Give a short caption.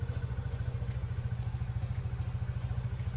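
Yamaha NMAX V1 scooter's single-cylinder four-stroke engine running at a steady idle through a TSMP Silent Killer Stage 1 aftermarket muffler.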